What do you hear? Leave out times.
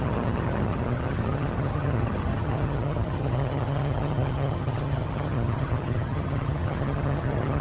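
Piper PA-18 Super Cub floatplane's 150-horsepower four-cylinder engine and propeller droning steadily in cruise, with wind noise over a camera mounted outside the airframe.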